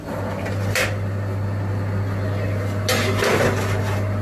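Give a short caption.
Kitchen handling noise.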